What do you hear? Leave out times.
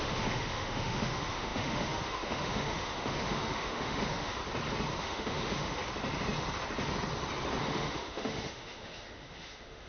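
Diesel-hauled express passenger train passing close by at speed.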